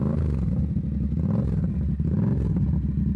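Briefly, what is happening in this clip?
Yamaha MT-07 (FZ-07) 689 cc parallel-twin running through a Black Widow 200 mm carbon slip-on exhaust. It idles.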